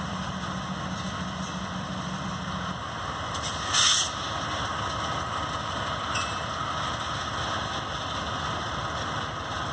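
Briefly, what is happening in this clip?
Two GE B40-8 diesel locomotives pulling a double-stack container train, their engines running steadily under power, with the rumble of the stack cars rolling past.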